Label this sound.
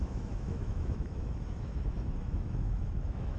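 car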